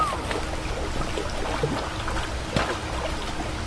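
Water splashing and sloshing at the lake's edge, with a short rising-and-falling whistled note at the very start.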